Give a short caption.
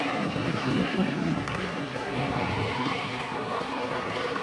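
Electric mobility scooters running along a path, their motors giving a steady whine over tyre and path noise.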